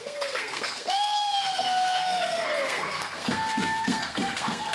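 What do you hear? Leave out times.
A group clapping.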